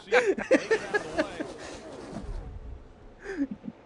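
Men's quiet, breathy laughter and gasps that trail off, with one short vocal sound near the end.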